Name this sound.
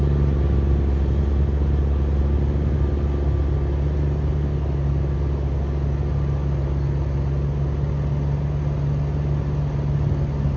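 tractor engine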